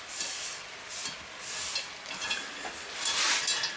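A sponge rubbing seasoning paste over the inside of a warm cast-iron Dutch oven, in soft repeated wiping strokes that grow a little louder near the end.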